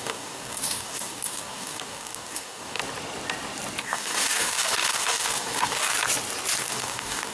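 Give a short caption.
Footsteps rustling and crunching through dry leaf litter and twigs on a woodland floor.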